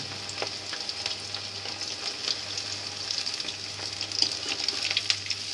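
Battered cauliflower florets deep-frying in hot oil in an iron kadhai: a steady sizzle with many small crackles, and occasional light clicks as the pieces are turned with a spoon.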